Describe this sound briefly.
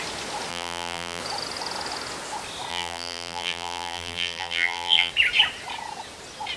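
Wildlife ambience: a steady chorus of low, pulsing animal calls.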